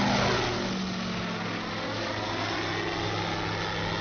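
Propeller-driven drone's engine running with a steady buzz, its pitch sinking a little over the first two seconds and then holding.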